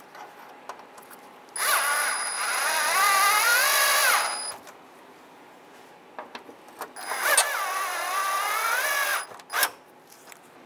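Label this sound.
cordless drill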